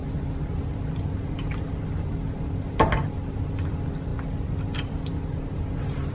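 Curry gravy simmering in the pot, cut off after about half a second. Then a low steady hum with a few light clicks of a serving spoon against a steel bowl, the loudest about three seconds in.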